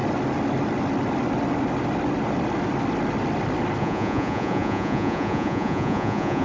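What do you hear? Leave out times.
Yak-52's nine-cylinder radial engine and propeller running steadily at power during aerobatic flight.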